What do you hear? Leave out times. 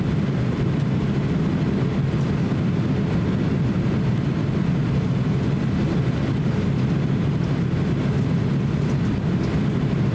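Steady low drone inside the cabin of a Boeing 767-300 airliner on final approach, mostly engine and airflow noise, heard from a window seat beside the engine. It holds an even pitch and loudness throughout.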